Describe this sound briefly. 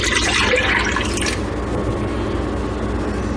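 Milk being poured from a glass measuring cup into a pot of cooked roux.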